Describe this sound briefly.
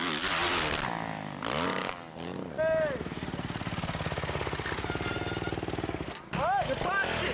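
Several motocross dirt bike engines racing, revving up and down in pitch as the riders accelerate and back off, with abrupt changes in the engine sound from one shot to the next.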